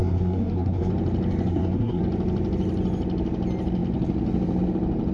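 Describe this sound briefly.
A boat's engine running steadily, a low, even drone with a fast regular beat.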